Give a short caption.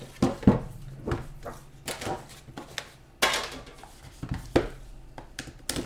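A cardboard trading-card box being handled and opened by hand: scattered taps, scrapes and crinkles, with several sharper knocks spread through.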